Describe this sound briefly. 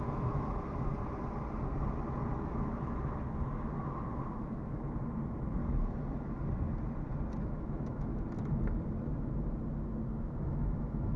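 Car driving at steady speed, heard from inside the cabin: continuous engine hum and tyre rumble on the road, with a few brief knocks.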